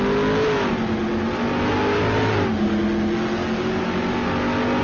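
Car engine accelerating hard under load: its pitch climbs, drops sharply at an upshift about two and a half seconds in, then climbs slowly again.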